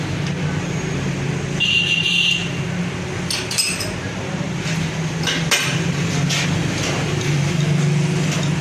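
Sharp metal clinks, a couple about three and a half seconds in and another about five and a half seconds in, as a chuck key works a lathe's three-jaw chuck. A steady low machine hum runs underneath.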